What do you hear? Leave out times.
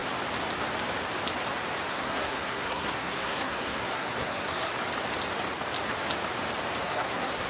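Heavy rain falling steadily: an even hiss with scattered sharp drop ticks.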